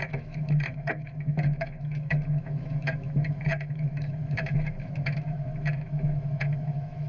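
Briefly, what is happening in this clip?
Deutz-Fahr DX 4.70 tractor's air-cooled four-cylinder turbo engine running steadily.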